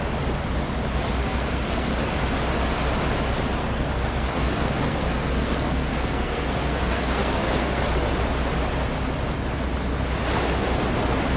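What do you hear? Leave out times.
Steady wind and lapping sea-water noise, with a constant low hum underneath and no sudden sounds.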